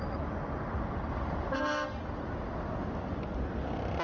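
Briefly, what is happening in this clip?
Heavy diesel truck engines running.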